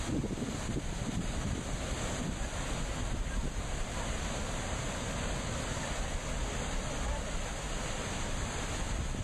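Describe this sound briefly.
Heavy ocean surf churning and breaking against a rocky shore, a steady rushing wash of water with wind buffeting the microphone.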